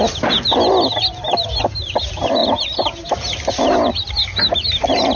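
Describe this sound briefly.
Broody hen clucking in short repeated calls while her newly hatched chicks peep in quick, high, falling chirps.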